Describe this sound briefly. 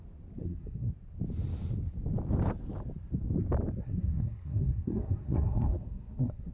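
Wind buffeting a body-worn camera's microphone as a skier descends, with the hiss and scrape of skis on packed snow through the turns.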